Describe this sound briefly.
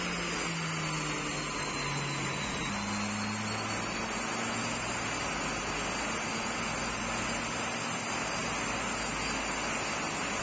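Perodua Myvi's 1.3-litre K3 four-cylinder engine, fitted with a bolt-on turbo, running hard at about 5,000 rpm on a chassis dyno.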